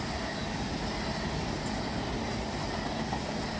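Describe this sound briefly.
Freight train cars rolling past at close range: a steady rumble of wheels on rail with a clickety-clack of wheels over the rail joints.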